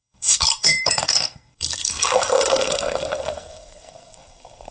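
A few sharp clicks and a clink, then beer poured into a glass, the pitch of the pour rising as the glass fills before it fades out.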